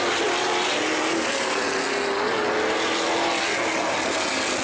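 Several sprint car engines running at once on the track, their pitches wavering up and down.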